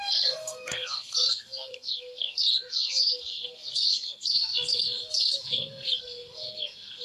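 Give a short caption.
Many small birds chirping in a dense, continuous chorus of short high notes.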